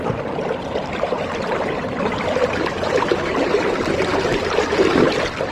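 Flowing river water close by, a steady babble and splash that grows a little louder about three to five seconds in.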